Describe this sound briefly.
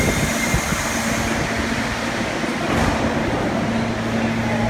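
New York City subway train running through the station.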